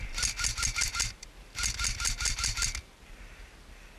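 Airsoft rifle fired in two short strings of rapid shots, about five shots a second and five or six shots in each string, with a brief pause between them.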